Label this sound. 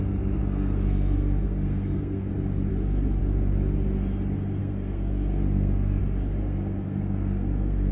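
machine hum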